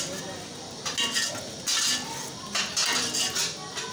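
Steel ladle scraping and knocking against the inside of an aluminium pressure cooker as a masala is stirred and fried in oil, several strokes about a second apart.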